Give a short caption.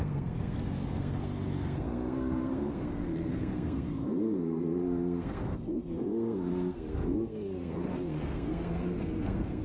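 Yamaha motocross bike's engine, heard from on board, revving hard and dropping off again and again: the pitch climbs as the rider accelerates through the gears and falls away when the throttle is shut for the corners and jumps.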